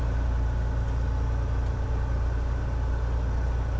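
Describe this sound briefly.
Volvo semi truck's diesel engine running with a steady low drone, mixed with road noise as the truck drives.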